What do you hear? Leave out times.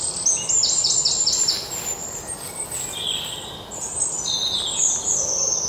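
Several wild birds calling.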